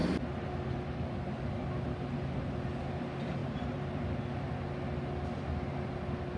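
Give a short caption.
Metra diesel-hauled commuter train arriving at a station.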